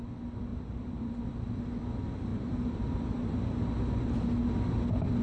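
Low rumble of aircraft engine noise with a steady hum, growing steadily louder as it approaches. A few light knocks sound about five seconds in.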